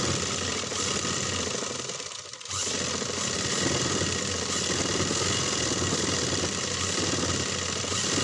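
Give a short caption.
Industrial sewing machine stitching cloth at speed.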